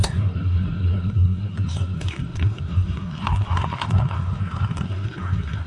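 A metal spoon clinks against a ceramic mug as instant coffee granules are tipped in. Then hot water pours from a kettle into the mug, with a rushing, splashing sound from about three and a half seconds in. A steady low hum runs underneath.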